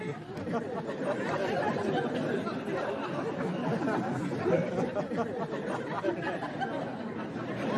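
Overlapping chatter of many voices at once, a steady murmur with no single clear speaker, after one brief voice right at the start.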